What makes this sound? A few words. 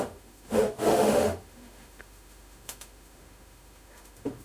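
scraping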